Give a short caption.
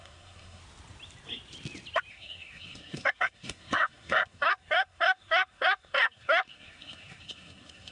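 Wild turkeys calling.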